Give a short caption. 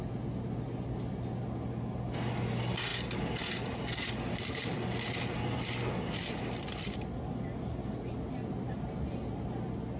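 Automated frappe vending machine running with a steady mechanical hum.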